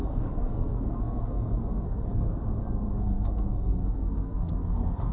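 Steady low rumble of a car driving, engine and tyre noise heard from inside the cabin through a dashcam's microphone, cutting in abruptly right at the start.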